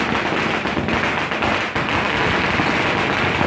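A long string of firecrackers going off in a loud, dense, unbroken crackle.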